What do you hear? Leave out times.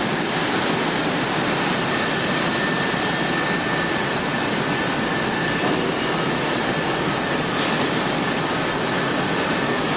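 No-twist welding wire coiling machine running: steady, loud machine noise with faint high whining tones held throughout.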